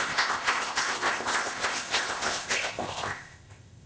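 Audience applauding at the end of a poem, with many hands clapping. The clapping dies away about three seconds in.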